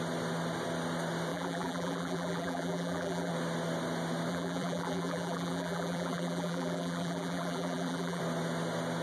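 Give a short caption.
Steady low hum with an even hiss over it.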